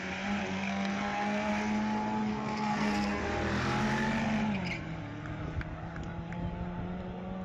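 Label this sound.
car engine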